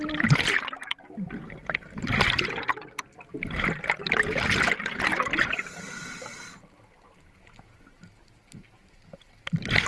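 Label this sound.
bubbles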